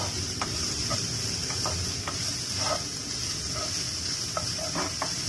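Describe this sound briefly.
Chopped onion, garlic and grated carrot sizzling in oil in a nonstick pan, with a steady hiss. A wooden spatula stirs them, giving short, irregular taps and scrapes against the pan.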